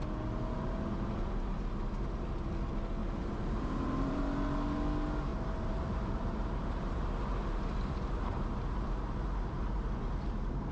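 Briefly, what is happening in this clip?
BMW E92 M3 Competition's 4.0-litre V8 driven at speed, under a steady heavy rumble of road and wind noise, its engine note rising briefly a few times.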